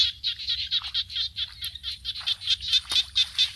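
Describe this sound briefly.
A dense chorus of frogs calling, a fast rhythmic pulsing of fairly high-pitched calls that barely lets up.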